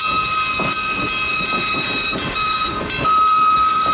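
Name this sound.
steam train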